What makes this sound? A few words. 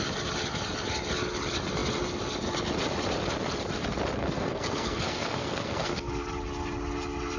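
train whistle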